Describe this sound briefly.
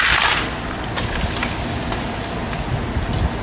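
A roped cottonwood limb swinging down off the trunk.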